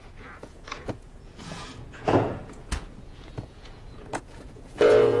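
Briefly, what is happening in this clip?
Household handling sounds: soft knocks, clicks and rustles, with footsteps, as a cardboard cake box is taken from a refrigerator and set down on a table.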